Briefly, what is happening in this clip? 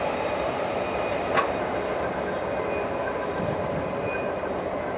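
Autorack cars of a Norfolk Southern freight train rolling past, steel wheels rumbling and clacking on the rails with a brief high wheel squeal.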